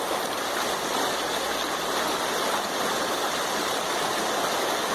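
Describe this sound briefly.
Fast, shallow mountain creek rushing over rocks: a steady, unbroken rush of water.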